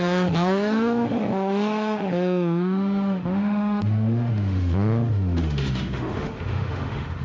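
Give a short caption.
Rally cars driven hard past the roadside one after another, their engines revving high and dropping again and again with gear changes and lifts off the throttle, with tyres skidding on loose gravel.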